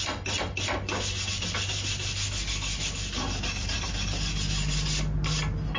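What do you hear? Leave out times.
Hand wire brush scrubbing rust off a steel cleaver blade in fast back-and-forth strokes.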